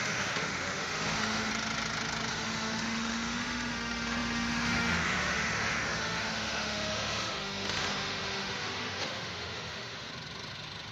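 Massey Ferguson tractor's diesel engine running hard under load as it drags a loaded trolley up out of a sandy pit; the engine drone holds steady, then eases off a little near the end.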